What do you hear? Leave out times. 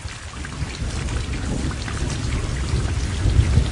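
Heavy rain falling, fading in and growing louder.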